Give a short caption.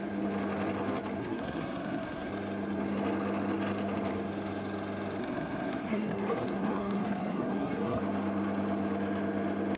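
Pillar drill running with a Famag Bormax Forstner bit boring into a sloped face of flamed maple.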